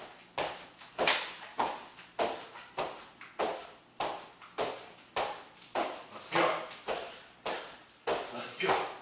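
Sneakered feet landing on a hardwood floor in a steady rhythm, just under two thumps a second, each with a short room echo: repeated lateral jumps over a bag.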